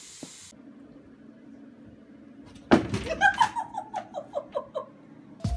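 A sharp knock about three seconds in, then a person laughing hard in a quick run of short 'ha's that fall in pitch.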